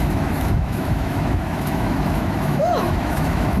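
A steady low background rumble, like a running motor or traffic, with a short rising-and-falling chirp about three seconds in.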